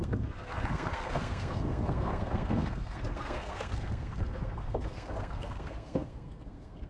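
Strong wind buffeting the microphone, with a kayak paddle dipping and splashing through choppy lake water.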